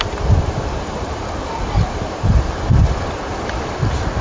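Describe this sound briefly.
Insect chirping.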